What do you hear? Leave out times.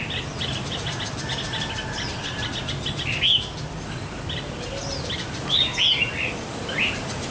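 Songbirds chirping: many short, sharp, high notes coming irregularly, over a steady high-pitched buzz.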